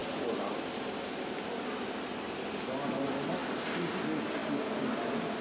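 Indistinct voices of people talking at a distance over a steady background hiss, louder around the middle.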